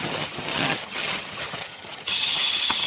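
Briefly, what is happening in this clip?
Fire crackling with many sharp pops.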